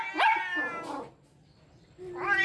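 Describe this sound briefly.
Domestic cat caterwauling at another cat in an aggressive face-off: about nine long, drawn-out yowls that rise and fall in pitch.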